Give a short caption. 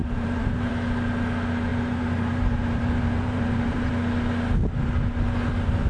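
Hi-rail pickup truck's engine idling: a steady low hum with a strong drone.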